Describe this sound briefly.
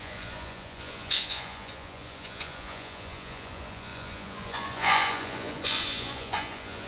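Steady factory machinery noise with scattered sharp metallic clinks, and a few louder clattering passages of metal bottle parts being handled.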